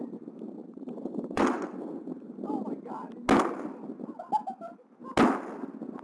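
Three shotgun blasts about two seconds apart.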